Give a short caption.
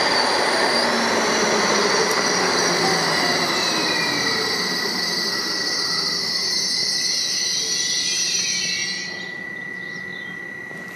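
A Meridian Stadler FLIRT electric multiple unit running past the platform.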